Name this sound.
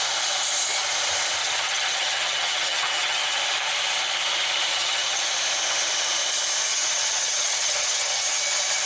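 band saw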